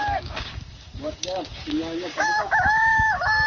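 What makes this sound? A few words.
rooster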